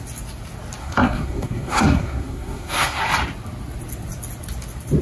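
Coarse steak rub shaken from a plastic shaker jar onto a raw beef roast: faint taps about a half and one and a half seconds in, a short rustle of falling granules about two and a half seconds in, and a soft thud near the end.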